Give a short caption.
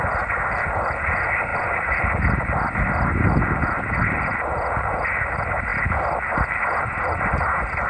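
Yaesu transceiver on upper sideband giving receiver audio: a steady hiss held to the voice band, carrying the distant station's rain-scatter signal, which the operator copies as 5 and 9 rain scatter.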